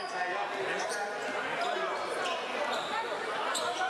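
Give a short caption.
Basketball being dribbled on a hardwood gym court, with players' and spectators' voices echoing in the hall throughout.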